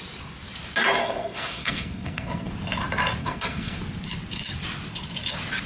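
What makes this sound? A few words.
drill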